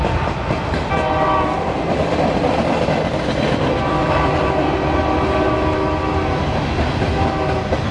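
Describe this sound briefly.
Loaded coal hopper cars rolling past with a steady low rumble and clicking over the rail joints. A train horn sounds in several blasts, some long and some short, over the first two-thirds or so.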